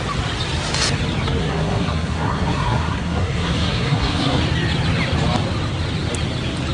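Chickens clucking against a steady low background rumble.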